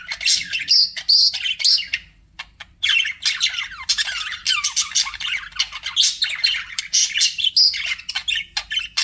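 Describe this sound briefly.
Budgerigars chattering, with fast, overlapping chirps and warbles.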